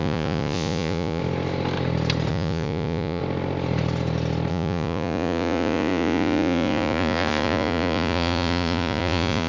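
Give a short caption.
Kubota KX41-3V mini excavator's diesel engine running under hydraulic load while it digs, its note stepping up and down as the arm and bucket move. A few sharp knocks are heard from the bucket and boom at work.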